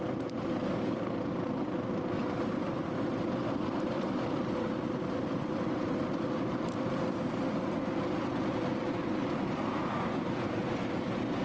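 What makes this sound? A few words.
machine drone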